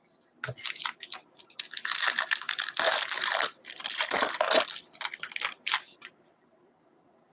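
Foil wrapper of a hockey card pack being torn open and crinkled: a run of crackling rips, loudest in the middle, that stops about six seconds in.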